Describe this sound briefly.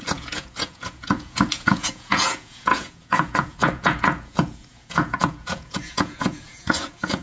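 A large kitchen knife chopping bell pepper on a cutting board.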